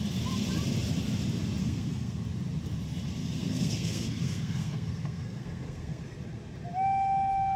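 Passenger coaches of a departing train hauled by an ÖBB class 1020 electric locomotive roll past at low speed, a steady rumble of wheels on track that eases toward the end. Near the end the locomotive's horn sounds one held note.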